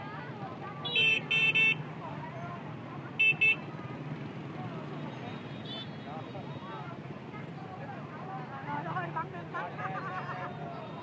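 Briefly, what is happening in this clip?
Dense motorbike traffic crawling in a crowd: engines running and people's voices chattering.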